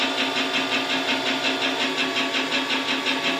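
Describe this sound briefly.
Mikron F75 milling machine running, with the table's DC-motor power feed driving it slowly: a steady machine hum with a fast, even pulse.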